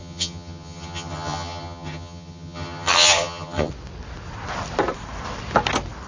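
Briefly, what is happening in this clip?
Woodworking power-tool work on wooden framing boards: short bursts of a cordless drill driving into the boards, amid knocks and clatter of lumber.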